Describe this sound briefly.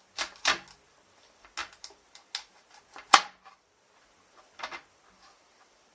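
Kitchen knife chopping a carrot on a plastic cutting board.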